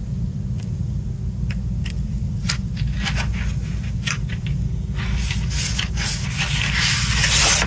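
Sheets of cardstock being handled and leafed through: a few light taps and clicks, then a steady rustle of paper sliding over paper for the last three seconds or so.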